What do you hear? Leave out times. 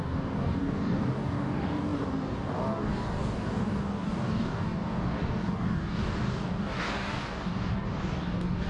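Steady road traffic noise with a continuous low engine hum, swelling briefly a few times as vehicles go by.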